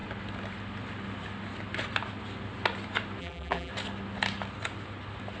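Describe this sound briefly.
Sheet of origami paper being folded and creased by hand.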